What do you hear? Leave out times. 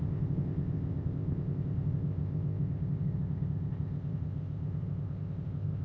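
Supercharged Ford F-150 V8 idling steadily, a deep, even engine hum.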